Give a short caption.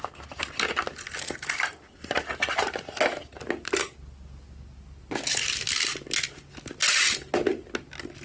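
Hands handling hard plastic containers shaped like a toy refrigerator: small plastic clicks and knocks with short crackly, crinkly bursts, broken by a couple of quiet gaps.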